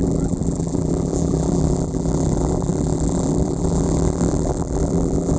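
Motorcycle engine running at road speed while riding, mixed with heavy wind rumble on the microphone.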